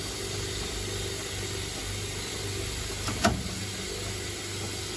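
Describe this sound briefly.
Automatic corner-connector screw-assembly machine running with a steady hum.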